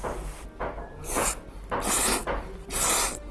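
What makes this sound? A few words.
slurping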